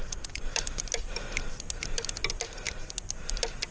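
Quick series of light metallic clicks and clinks, about twenty in four seconds, irregularly spaced, from a revolver being handled and reloaded, cartridges and cylinder clicking.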